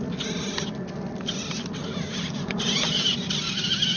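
Toy RC rock-crawler truck's small electric motor and plastic gears whining as the truck strains, stuck in dry leaves. A steady higher whine sets in about three seconds in.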